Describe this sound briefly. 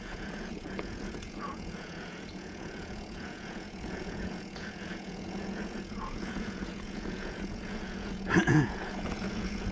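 2020 Specialized Fuse 27.5+ mountain bike ridden along a dirt trail: steady tyre and drivetrain noise with a constant low hum, the chain running through a broken rear derailleur that has been patched up to keep riding. Three hard knocks break through.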